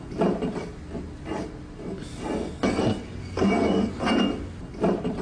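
Glass bottle spinning on its side on a wooden table, knocking and clinking against the wood about twice a second, a few of the knocks with a brief glassy ring.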